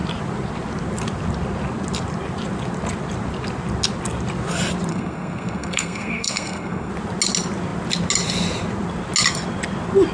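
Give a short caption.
A person chewing a mouthful of instant noodles.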